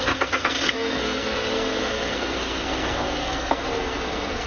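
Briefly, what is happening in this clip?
A car door shuts with one sharp knock.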